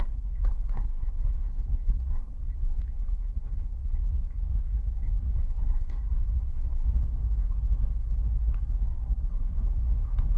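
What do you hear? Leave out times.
Car driving in city traffic, heard from inside the cabin: a steady low road and engine rumble.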